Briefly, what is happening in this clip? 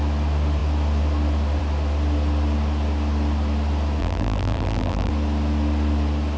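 Steady low hum with a constant hiss, unchanging throughout, with no distinct clicks or knocks: background room noise of a running machine or electrical hum.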